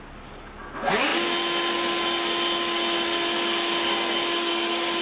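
Atlas 80V cordless electric leaf blower spinning up quickly a little over half a second in, then running steadily at full speed: a loud rush of air over a steady motor whine.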